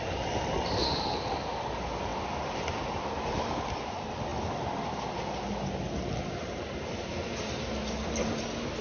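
Go-kart driving at speed, heard from the driver's seat: a loud, steady rumble of tyres, drive and air rushing past the microphone, with a brief high squeak about a second in.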